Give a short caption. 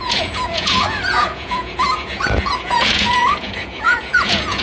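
Six-week-old Parson Russell and Russell Terrier puppies playing, with many short high-pitched yips and whimpers and scattered sharp clicks and scuffles.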